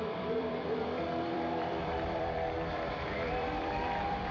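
Live punk rock band playing loud, with distorted electric guitars holding long ringing notes and a note sliding up and back down near the end.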